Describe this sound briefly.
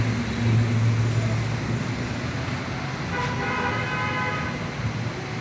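Steady low hum of running workshop machinery, dipping briefly now and then.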